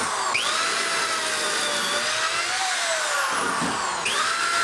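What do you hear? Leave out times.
Corded drill boring pocket holes in 2x4s through a Kreg pocket-hole jig.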